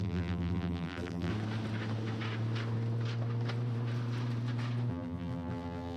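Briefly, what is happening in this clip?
Hyundai Genesis Coupe race car's 3.8-litre naturally aspirated V6 running at steady revs, a hum with almost no change in pitch.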